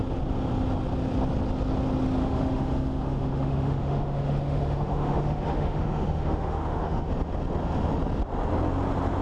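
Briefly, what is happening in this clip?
Motorstar Cafe 400's single-cylinder engine running as the motorcycle rides along, with wind rushing over the microphone. The engine note holds fairly steady and sinks slowly.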